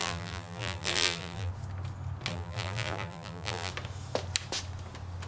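Scattered light clicks and knocks of PVC pipes and fittings being twisted and repositioned by hand, over a steady low hum.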